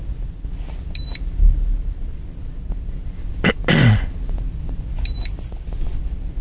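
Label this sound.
scan tool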